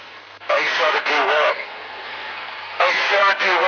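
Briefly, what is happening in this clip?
CB radio receiver picking up another station.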